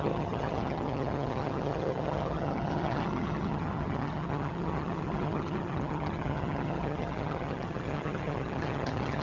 at the edge, mariborski otok, river drava - crushed water flow, rocks
near by dam heavily disturbs waters of river drava